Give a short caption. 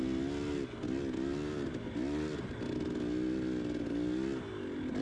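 A 2019 KTM 300 XC's single-cylinder two-stroke engine under way, its revs rising and falling over and over as the throttle is rolled on and off.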